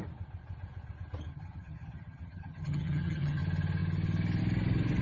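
Engine of an open-sided, canopied vehicle running while it drives along, with a steady low pulsing hum that grows louder about halfway through. Two sharp clicks near the start and about one and a half seconds in.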